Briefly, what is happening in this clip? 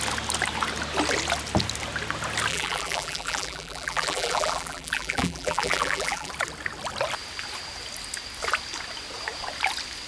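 Kayak paddle strokes dipping into still canal water, with irregular splashes and drips.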